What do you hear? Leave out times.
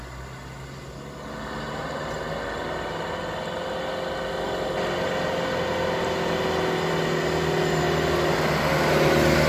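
Truck diesel engines pulling hard at full throttle up a steep bend, the pitch rising and falling as they work.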